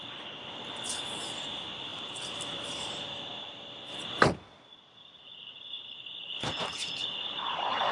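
Crickets chirring steadily in the night. About halfway through, a car door thuds shut, the loudest sound here. A few clicks and a rustling rush follow near the end as a car door is opened and a man gets in.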